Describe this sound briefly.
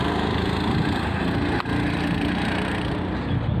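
Rental go-kart's small engine running steadily as the kart laps the track.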